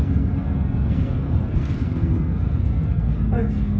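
Steady low rumble of a bus's engine and running gear, heard from inside the passenger cabin.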